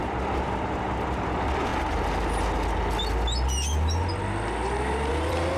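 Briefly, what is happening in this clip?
Chieftain tank's Leyland L60 two-stroke multi-fuel engine running loud under the throttle as the tank moves off.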